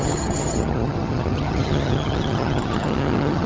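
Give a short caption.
Surf breaking and washing around the legs in the shallows, a steady rushing with wind buffeting the microphone.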